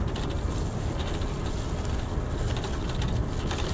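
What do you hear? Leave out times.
Wind buffeting the microphone over the rolling and rattling of an e-bike riding along a rough grass-and-dirt towpath, with scattered small clicks.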